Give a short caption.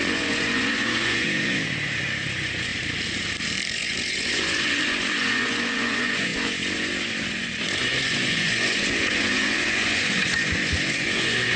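Motocross bike engine heard onboard, revving up and falling off again and again as the rider accelerates, shifts and rolls off around the track, with steady wind noise over the camera.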